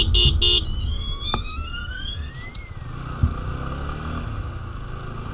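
Motorcycle horn beeped four times in quick succession. The TVS Apache RTR 160 4V's single-cylinder engine then rises in pitch and settles to a low, quieter running note, with wind noise on the microphone.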